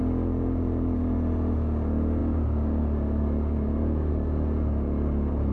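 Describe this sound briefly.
ATV engine running steadily while riding.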